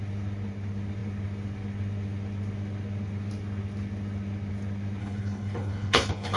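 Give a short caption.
Samsung front-loading washing machine tumbling a small delicates load in water.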